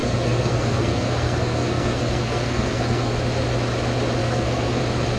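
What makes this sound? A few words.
machine hum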